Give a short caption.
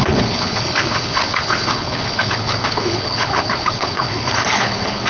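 Light clicks and gritty scraping of molding sand and metal as a fresh aluminum casting is dug and pulled with pliers out of a foundry flask.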